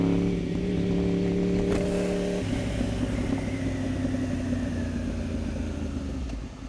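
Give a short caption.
Sport motorcycle engine running steadily at road speed.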